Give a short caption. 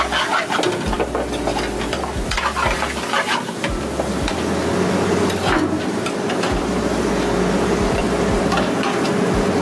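Metal ladle stirring and scraping chunks of meat in curry sizzling in an aluminium pan, with repeated clinks of the ladle against the pan. A steady low hum runs underneath.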